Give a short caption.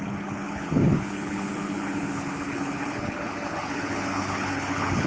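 Diesel engine of a Komatsu PC200 hydraulic excavator running steadily as it digs earth and gravel.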